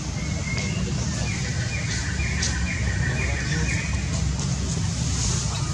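A bird calling a run of five short, evenly repeated notes, about two a second, over a steady low background rumble.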